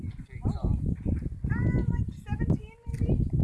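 Indistinct voices of people talking in the background, with low rumbling noise from the handheld microphone.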